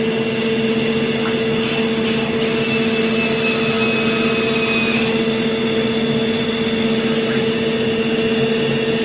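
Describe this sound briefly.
A 1988 Mori Seiki MH50 CNC horizontal machining centre running with its spindle turning: a steady mechanical hum with a whine that holds constant throughout.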